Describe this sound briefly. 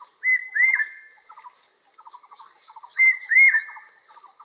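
Two kinds of bird calls at once.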